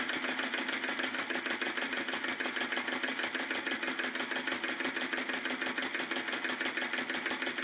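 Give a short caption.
Retrol VE-01 crossbeam flame-licker (vacuum) engine running fast, a rapid, even mechanical clatter, with its flame adjuster wound in so it picks up speed.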